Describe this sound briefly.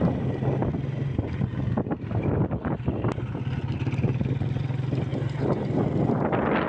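A motor vehicle's engine running steadily while on the move, a low even hum, with wind buffeting the microphone.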